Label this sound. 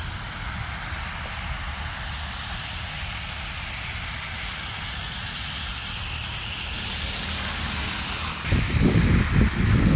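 wind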